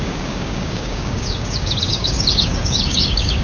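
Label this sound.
bird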